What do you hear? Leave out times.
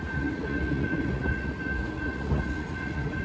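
Union Pacific freight train cars (tank cars and covered hoppers) rolling past close by: a steady rumble and clatter of wheels on rail.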